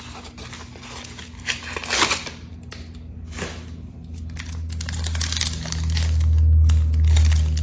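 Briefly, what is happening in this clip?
A trading-card blister pack and its foil booster wrapper being torn open by hand: repeated bursts of crinkling and tearing.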